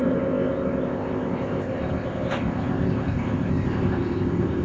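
Motorboat engine running steadily under way, its note shifting slightly lower about three seconds in.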